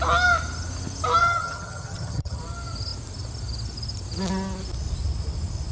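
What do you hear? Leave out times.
Geese honking.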